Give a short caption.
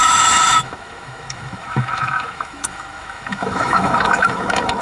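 Scuba diver breathing through a regulator underwater.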